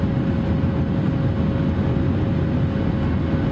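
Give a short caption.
Cabin sound of a Boeing 737-800's CFM56-7B turbofan engines at takeoff thrust through the takeoff roll and liftoff: a loud, steady rumble with a steady whine over it.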